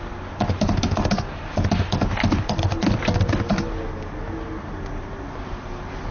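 Typing on a computer keyboard: a quick, irregular run of key clicks lasting about three seconds, stopping a little past the middle and leaving only faint room hum.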